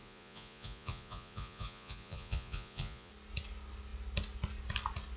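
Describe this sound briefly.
Cotton swab dabbing dots of poster paint onto a sheet of paper lying on a wooden floor.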